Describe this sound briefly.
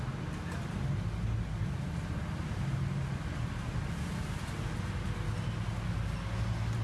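Scania Citywide LFA articulated city bus heard from inside its passenger cabin while moving: a steady low engine and drivetrain rumble mixed with road noise.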